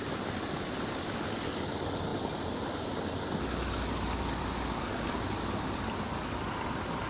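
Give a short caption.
Small waterfall spilling over a man-made stone and concrete wall into a pool: a steady rush of falling water.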